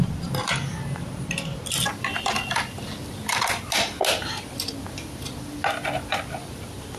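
Irregular small plastic clicks and scrapes as hands fit the battery cover on a toy RC truck's plastic remote control and work its screw with a small screwdriver, with a quick cluster of clicks about three and a half seconds in.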